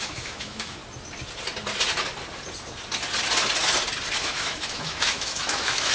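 Wild birds calling outside a wooden bird hide, over a hiss that grows clearly louder about halfway through.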